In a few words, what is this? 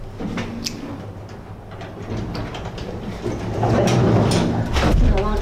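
speech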